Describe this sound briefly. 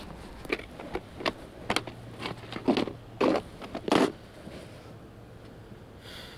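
Close handling noises of fishing tackle and clothing as a bucktail jig is handled: a run of irregular clicks, knocks and rustles.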